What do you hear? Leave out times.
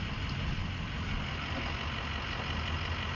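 Ford F-350's 6.0 turbo-diesel V8 idling steadily.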